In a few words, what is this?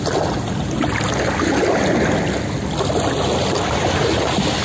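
waves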